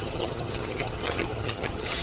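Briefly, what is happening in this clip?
Biting into and chewing a mouthful of double cheeseburger close to the microphone, with many small wet mouth clicks and smacks scattered irregularly through it, over a faint steady low hum.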